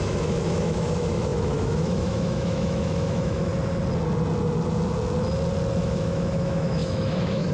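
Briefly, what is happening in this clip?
Long-range FPV quadcopter's motors and propellers buzzing steadily in flight, heard from the onboard camera together with wind noise. The pitch shifts a little up and down as the throttle changes.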